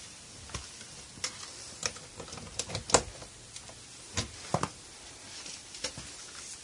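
About a dozen irregular clicks and light knocks, spaced unevenly and loudest in the middle, like small objects being handled.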